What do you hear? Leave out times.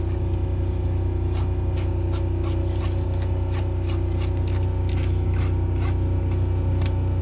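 Light scraping and clicking as a small pusher works wet coffee grounds inside a stainless mesh pour-over filter, over a steady low hum.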